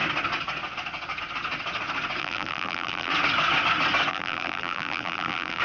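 Steam train running, with rapid, evenly repeating exhaust beats and wheel clatter that dip a little about a second in and then grow louder.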